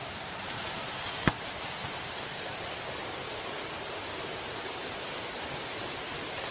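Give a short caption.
Steady, even rushing hiss of outdoor background noise.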